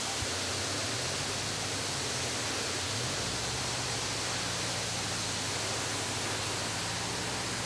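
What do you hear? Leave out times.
Water gushing from a fire hydrant struck by a car, shooting up in a tall geyser and falling back as heavy spray. It makes a steady, loud hiss.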